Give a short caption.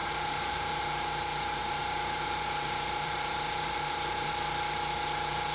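Small airbrush air compressor running with a steady hum and a strong single tone, while the airbrush's spray hiss swells and fades several times as the trigger is worked.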